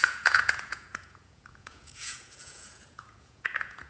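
A small ornate gold plastic trinket box being handled and closed, making a run of sharp clicks and scrapes, loudest at the start, with a short hiss about two seconds in and a few more clicks near the end.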